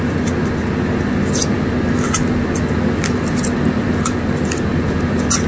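Small crisp clicks and crinkles, scattered irregularly, as a paper sleeve is wrapped around a small plastic cup by hand. A steady low background hum runs under them.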